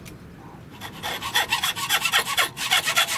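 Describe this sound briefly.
Hand saw cutting across a wooden beam, running in fast, even back-and-forth strokes. It cuts in several runs with brief breaks, making the kerfs for a joint along marked lines.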